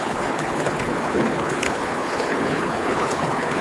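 A few faint, scattered keystrokes on a computer keyboard over steady room hiss, with one faint short low sound about one and a half seconds in.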